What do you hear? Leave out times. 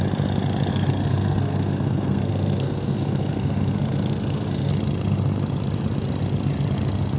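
A large engine running steadily, a low even hum that holds through the whole stretch, under a constant hiss.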